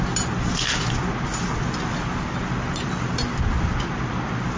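Cotton dress material being handled: a brief cloth rustle about a second in and a few light clicks, over a steady low hum.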